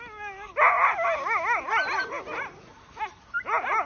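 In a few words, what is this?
dog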